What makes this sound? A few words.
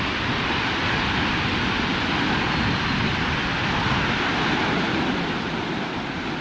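ocean surf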